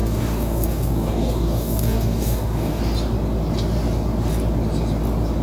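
Steady low hum, with a few faint light ticks over it.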